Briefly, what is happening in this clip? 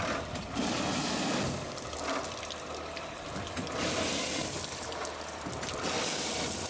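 A low-pressure water pumping system runs steadily while water-driven cleaning projectiles are shot through heat exchanger tubes.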